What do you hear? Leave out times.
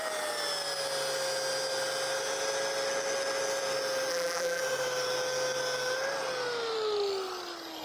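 Corded angle grinder with a Type 27 zirconia-alumina flap disc starting up and spinning up to a steady whine while grinding a steel weld bead smooth.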